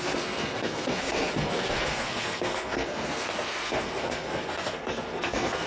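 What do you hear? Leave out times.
Fireworks going off in a dense volley.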